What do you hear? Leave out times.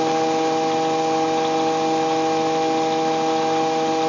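Steady hum of several held tones over an even hiss, unchanging throughout: a light helicopter in level cruise, heard on the cockpit's headset-intercom recording.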